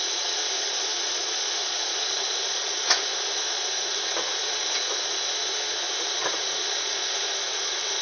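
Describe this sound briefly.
Steady, loud noise of factory machinery running, unchanging throughout.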